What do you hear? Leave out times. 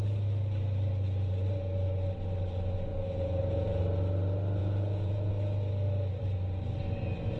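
A vehicle engine running steadily while driving, its pitch drifting slowly up and down with changes in speed, over a constant low hum and road noise.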